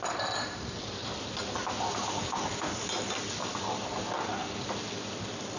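Grouper pieces, cherry tomatoes and tomato passata sizzling steadily in a metal frying pan over a gas flame, with scattered clicks and scrapes of a metal utensil stirring against the pan.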